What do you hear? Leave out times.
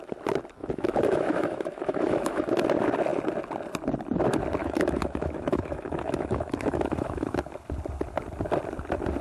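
Rushing waterfall water and spray striking a helmet-mounted camera, heard up close as a dense, crackling noise.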